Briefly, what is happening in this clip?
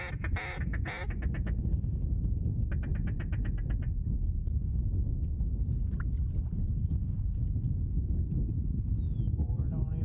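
A duck call blown in quick runs of loud mallard quacks.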